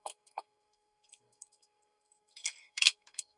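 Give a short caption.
Sparse metallic clicks and clinks of 300 PRC brass cartridges and a reloading press being worked by hand while bullets are seated, with a few short rattles in between.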